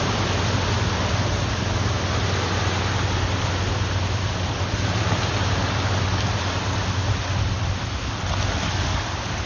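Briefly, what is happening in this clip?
Small sea waves breaking and washing over a rocky shore, a continuous rushing surf that swells and eases as the waves come in. A low steady hum runs underneath.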